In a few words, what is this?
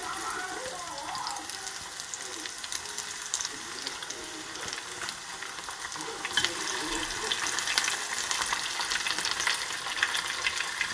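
deep frying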